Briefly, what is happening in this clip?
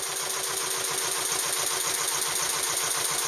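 Narrowboat engine running steadily close by.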